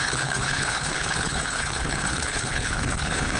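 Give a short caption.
The six motors and propellers of a Tarot Y550 hexacopter in flight, heard through the camera on the aircraft as a loud, steady drone.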